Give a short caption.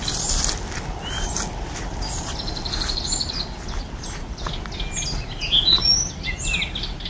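Several songbirds singing and calling together, quiet: many short chirps and whistles overlapping.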